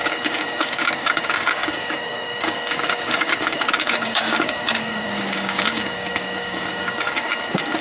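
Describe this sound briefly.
Irregular clinks and clicks of steel hand-plane parts handled and fitted together: the Stanley Bailey No. 4's blade, chip breaker and frog knocking against each other and against the cast iron body.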